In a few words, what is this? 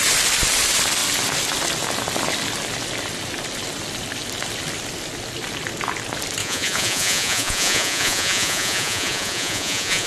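frying onions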